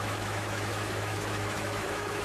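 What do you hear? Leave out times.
Running water, a steady even rush like a stream.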